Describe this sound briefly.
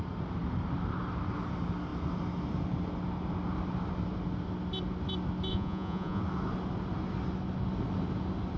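Suzuki GSX-S750's inline-four engine holding a steady cruising note at highway speed, over heavy wind rush.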